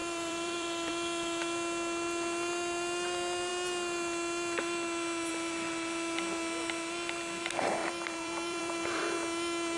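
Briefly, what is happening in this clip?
Wings of a hovering Mallophora robber fly buzzing in nuptial flight: one steady hum with many overtones, its pitch rising slightly a couple of times.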